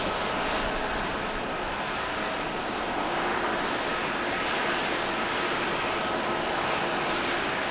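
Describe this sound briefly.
Boeing 787 Dreamliner jet engines during touchdown and landing rollout: a steady rushing noise with faint humming tones through it.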